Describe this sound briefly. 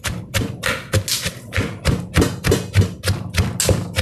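Wooden pestle pounding grilled chilies and shallots in a clay mortar.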